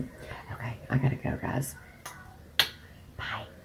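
Phone handled while it films, giving a few sharp clicks, the loudest about three seconds in, with a faint low murmur of voice between them.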